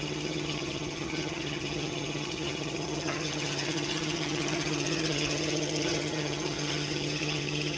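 A motor running with a steady, even drone.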